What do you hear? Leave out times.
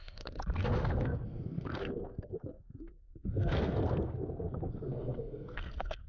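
A scuba diver's breathing through his regulator, heard underwater: bursts of exhaled bubbles gurgling and rumbling.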